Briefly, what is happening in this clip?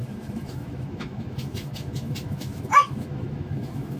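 Gloved hands shaping mashed potato and setting it into a baking dish: scattered soft taps and clicks over a steady low hum.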